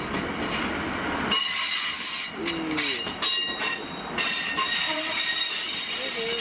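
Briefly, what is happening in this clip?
Class 150 Sprinter diesel multiple unit passing on a curve.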